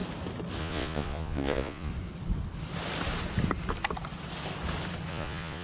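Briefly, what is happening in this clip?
Plastic trash bags, cardboard and paper rustling and crackling inside a metal dumpster as they are pushed aside by hand, with scattered short knocks, over a steady low rumble of wind on the microphone.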